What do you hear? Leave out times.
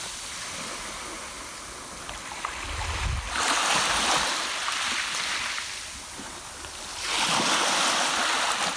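Small sea waves breaking and washing up a sand-and-pebble beach.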